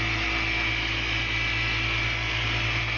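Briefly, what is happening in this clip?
Machine polisher running steadily with a microfiber cutting pad on windscreen glass: a constant motor hum with a high whine over it.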